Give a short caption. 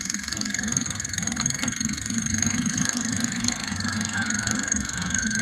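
Bicycle riding along a concrete road, heard from a phone mounted on the handlebars: a steady rumble of tyres and wind on the microphone, with faint knocks and rattles.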